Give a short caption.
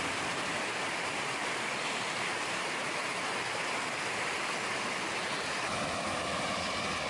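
Steady rush of flowing stream water.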